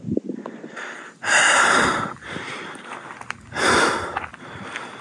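A hiker breathing hard, winded from a steep uphill climb: two heavy breaths about two seconds apart, the first the louder.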